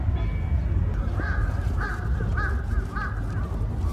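A crow cawing, several short caws in quick succession starting about a second in, over a steady low outdoor rumble.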